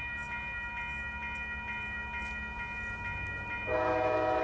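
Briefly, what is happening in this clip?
Horn of an approaching Amtrak ALC-42 Charger locomotive, sounding two blasts for the grade crossing.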